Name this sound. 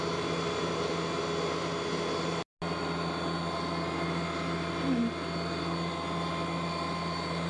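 machine drone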